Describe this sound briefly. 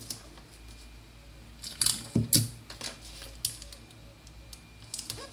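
Paper and adhesive tape being handled as a paper pattern piece is taped in place.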